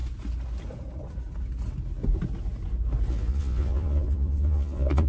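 Steady low rumble inside a car cabin, with a few faint clicks from objects being handled and one sharper click near the end.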